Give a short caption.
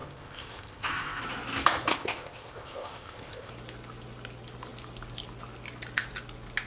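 Eggs being cracked one by one against a small ceramic bowl and tipped into a skillet: scattered sharp taps and clinks of shell and bowl, in small clusters. Each egg goes into the bowl first so a bad one can be caught before it reaches the pan.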